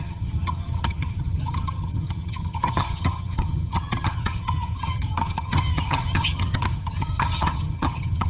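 One-wall paddleball rally: repeated sharp knocks of the ball striking paddles and bouncing off the concrete wall, irregularly spaced, with players' footsteps on the court.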